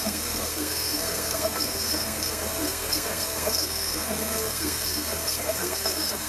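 DIY epoxy-granite CNC mill running a cut in aluminium plate with an end mill: a motor whine that rises and falls in pitch about once a second, over a steady high-pitched whine and hiss.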